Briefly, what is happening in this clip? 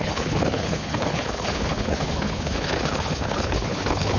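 Turbocharged long-tail racing boat engine running flat out at speed. A steady, loud engine note mixes with rushing wind and water noise.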